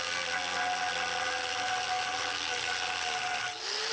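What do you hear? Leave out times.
Angle grinder with a thin cutting wheel cutting through thick steel plate: a loud, continuous grinding with a motor whine that rises and falls in pitch as the wheel is pressed into the cut.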